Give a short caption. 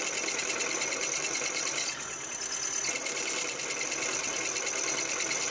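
A long end mill cutting slowly down a stud hole in a cast-iron Cosworth 200 engine block.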